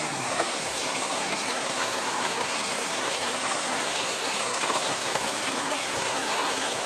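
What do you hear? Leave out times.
Heavy rain pouring steadily onto a road and puddled ground, a dense, even hiss that holds the same level throughout.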